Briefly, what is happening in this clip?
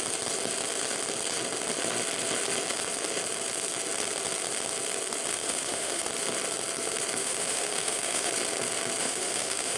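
Stick-welding arc from a 4 mm electrode on a WR0-250 welder, crackling steadily as the rod melts a bead into a steel plate.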